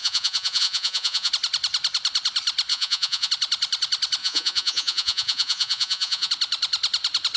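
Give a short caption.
Ciblek gunung, a prinia, singing in the rapid machine-gun 'bren' style.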